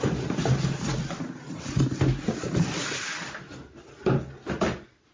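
Cardboard boxes being handled: an inner box scraping out of an outer shipping carton, with several sharp knocks of cardboard on a wooden table. The sound cuts out suddenly near the end.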